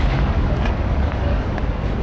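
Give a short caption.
City street ambience at a tram stop.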